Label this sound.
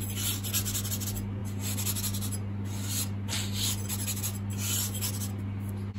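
paper rubbing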